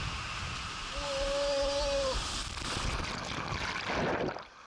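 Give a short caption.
Water rushing down a stainless steel water slide, heard close up from the rider's seat.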